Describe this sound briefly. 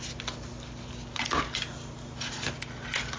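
Scattered clicks, taps and light rustling of small cosmetic packaging being handled and set down on a table.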